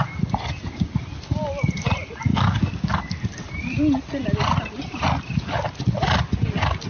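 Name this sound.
horse hooves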